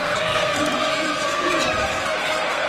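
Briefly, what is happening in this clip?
Crowd noise filling a basketball arena, with a basketball bouncing on the hardwood court.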